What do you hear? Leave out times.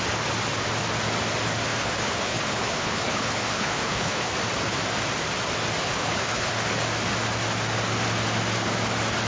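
Waterfall rushing steadily, a dense even hiss that slowly grows louder.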